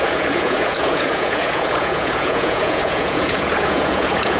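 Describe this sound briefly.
Flowing river water, a steady rushing noise, with scattered faint ticks on top.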